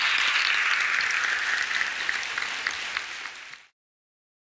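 Audience applauding, a dense patter of many hands that eases a little and is cut off abruptly about four seconds in.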